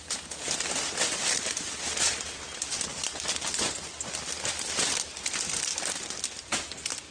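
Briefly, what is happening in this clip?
Leaves and brush rustling and crackling against packs, webbing and the camera as people push through dense undergrowth on foot, a quick, irregular run of rustles and snaps.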